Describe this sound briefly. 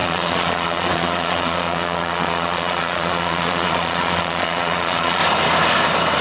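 Super Puma helicopter running on the ground with its twin turbine engines and main rotor turning, a loud steady sound that holds unchanged without spooling up or down.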